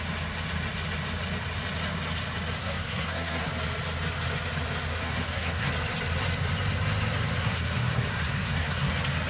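Kubota 95 combine harvester's engine and machinery running steadily as it cuts rice, growing a little louder in the second half.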